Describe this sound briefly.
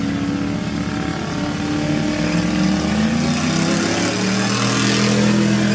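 Cars doing donuts: an engine held at high revs with tyres squealing.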